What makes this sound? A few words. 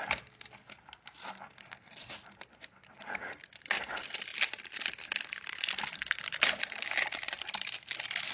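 plastic wrapper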